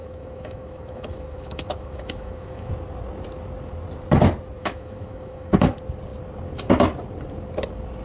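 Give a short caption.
Sharp, scattered clinks and clicks of glass pieces, lead came and horseshoe nails being handled and set into a leaded stained-glass panel on a bench.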